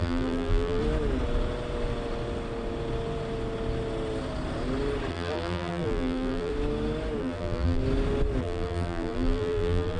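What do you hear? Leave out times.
Bucket truck's Caterpillar C7 diesel and engine-driven hydraulic system running while the aerial boom is worked, making a steady pitched drone.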